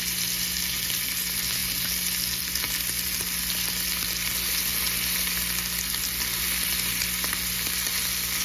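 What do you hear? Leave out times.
Bacon-wrapped sausages sizzling in a nonstick frying pan: a steady hiss of frying fat with small scattered crackles, over a steady low hum.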